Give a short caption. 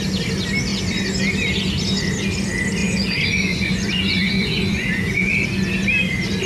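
Dawn chorus: many songbirds singing at once, faint, with overlapping high chirps and trills throughout.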